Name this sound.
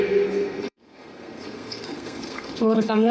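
pouring water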